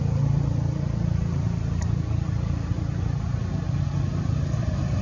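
A motor vehicle engine running steadily with a low hum, with one faint click about one and a half seconds in.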